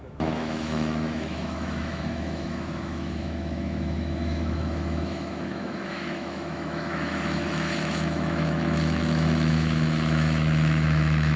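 Single-engine light propeller aircraft running at takeoff power, a steady engine drone that starts abruptly about half a second in and grows gradually louder as the plane rolls down the runway and lifts off.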